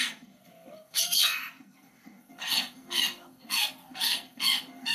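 A pet conure making short, harsh, raspy squawks: a loud one at the start and another about a second in, then from about halfway a steady run of about two a second.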